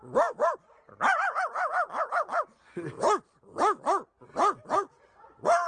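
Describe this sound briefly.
A man imitating a dog.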